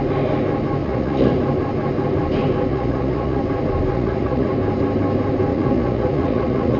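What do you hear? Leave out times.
Electric potter's wheel motor running with a steady hum as the clay pot spins under the potter's hands.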